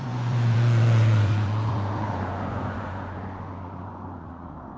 Soundscapes > Urban
AMBTraf Cars and Motorcycle
Cars and motorcylce passing left to right and right to left on a suburban road. Recorded on a Zoom H6e pointed at 90 degrees to the traffic flow.
cars, traffic, car, field-recording, motor, motorcycle, road, street